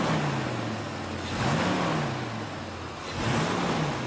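1991 GMC Syclone's factory-turbocharged 4.3-litre V6 being blipped: engine speed rises and falls back toward idle three times, about two seconds apart.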